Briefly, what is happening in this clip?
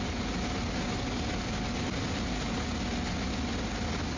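A passenger ferry's engines running steadily under way: a loud, even low drone with a thin steady whine on top and a hiss of wind and water.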